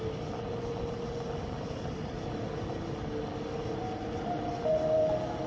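Background film score of sustained, slowly shifting held notes, swelling louder about four and a half seconds in.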